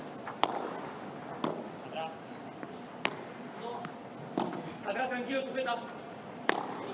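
Padel rally: about six sharp knocks of the ball off rackets and court, irregularly spaced roughly a second apart, with faint voices in the background.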